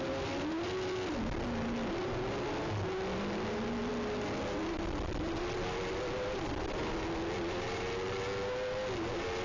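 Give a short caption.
Race car's Kawasaki ZX-10R motorcycle engine at full throttle from a standing start.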